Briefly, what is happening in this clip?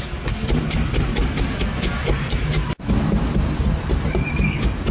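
Steel cleaver chopping cooked meat on a thick wooden chopping block.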